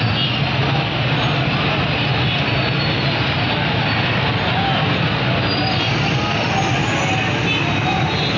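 Crowd of marchers on a road: many voices mixed together with no clear words, over a steady noise of vehicles.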